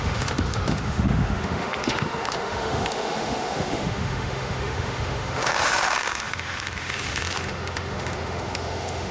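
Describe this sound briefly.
A car tyre rolling over and crushing objects on asphalt: a series of sharp cracks and crunches, beginning with a plastic toy helicopter breaking. The car's engine runs steadily underneath.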